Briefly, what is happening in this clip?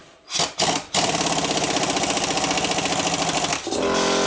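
Impact wrench tightening the generator rotor (flywheel) nut on a Suzuki DR-Z400 crankshaft.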